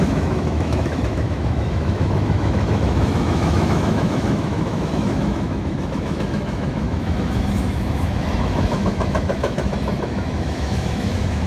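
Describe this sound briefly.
Mixed freight train cars (centerbeam lumber flatcars, boxcars and refrigerator cars) rolling past: a steady, loud rumble of steel wheels on rail with repeated clicks as wheels cross rail joints.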